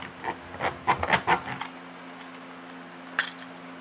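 Plastic wheeled garlic chopper pushed back and forth across a tabletop: a quick run of rubbing and rattling strokes over the first two seconds, then a single click about three and a half seconds in. The garlic is not getting chopped, which is put down to the wheels not rolling on the slippery table.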